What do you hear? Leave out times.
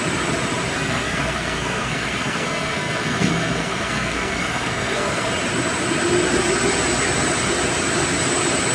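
Steady, loud machinery drone of a pump room.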